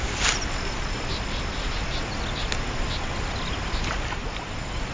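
Steady high-pitched drone of insects, dipping briefly about four seconds in.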